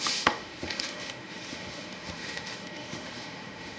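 Hands kneading a soft, moist milk-powder and egg dough in a bowl: faint squishing and rubbing, with one sharp knock against the bowl about half a second in.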